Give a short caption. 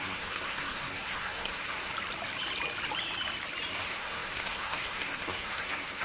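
A shallow rivulet of water trickling steadily along a narrow muddy channel through grass, with a fine, constant burble of small splashes.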